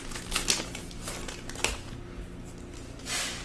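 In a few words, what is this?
foil wrapper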